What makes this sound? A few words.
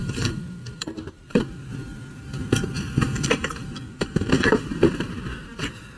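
clicks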